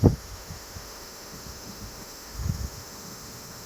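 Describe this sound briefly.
A steady hiss of a shallow river running over a small weir, mixed with a high, even insect chorus.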